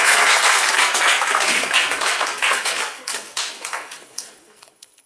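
Audience applauding, a dense patter of many hands that thins out and dies away about four to five seconds in.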